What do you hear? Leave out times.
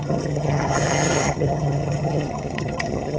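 Underwater scuba breathing.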